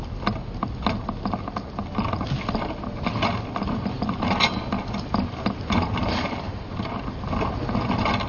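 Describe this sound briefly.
Bicycle riding over city pavement, heard through a GoPro Hero 2 mounted on the bike: steady irregular rattling and clicking from the bike and camera mount over a low road rumble.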